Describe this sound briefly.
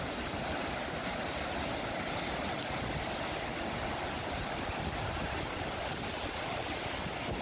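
Heavy storm surf, waves of 20 to 30 feet, breaking continuously against rocky cliffs and washing through the rocks. Low gusts of wind buffet the microphone.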